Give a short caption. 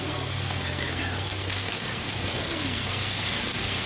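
A car on the road.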